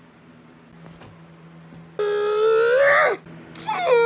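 A person's voice letting out one long, high-pitched scream a little past halfway, its pitch creeping up and then falling away as it breaks off. A short falling cry follows just before the end.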